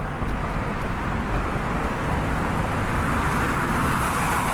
Tartu, Estonia - Soundwalk from Purde street to restaurant Aparaat
DPA 4061 microphones attached to the backbag, recorded while walking. Starts from room, going outsides, on streets and entering restaurant, joining others around table.
31 January, 12:00